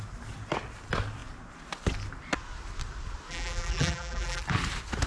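A football being kicked and struck, about six sharp thuds at uneven intervals, over a steady low rumble.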